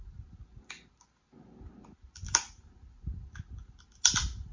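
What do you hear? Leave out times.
Close-miked eating of boiled lobster: low, soft chewing of claw meat, broken by several sharp clicks and cracks as lobster shell is picked apart by hand.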